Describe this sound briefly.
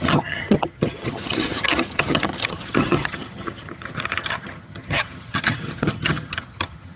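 Hands fitting plastic heater-damper parts under the dash.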